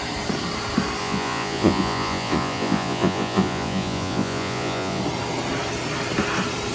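Vacuum cleaner running steadily, a loud hiss over a low hum, cutting in suddenly. Its nozzle knocks against the hard plastic interior of a ride-on toy car several times in the first half.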